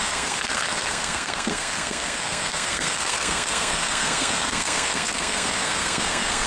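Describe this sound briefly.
Vegetables sizzling in a metal roasting pan over a wood fire: a steady hiss.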